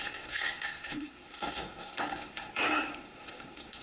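Handling noise from an aluminium canteen as its threaded cap is unscrewed and the canteen is stood on a stone counter: a series of separate clicks and knocks, the loudest about three seconds in.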